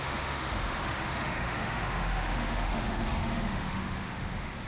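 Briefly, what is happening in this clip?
A road vehicle drives past.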